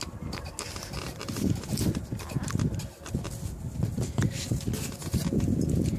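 A screw being turned by hand with a screwdriver into a wine bottle's cork: irregular small clicks and knocks over handling noise.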